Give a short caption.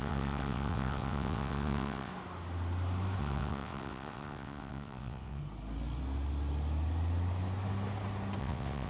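Caterpillar D6R XL bulldozer's diesel engine working under load.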